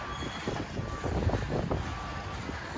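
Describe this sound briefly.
A train rolling past with a steady low rumble and clatter. Grade-crossing signal bells ding over it.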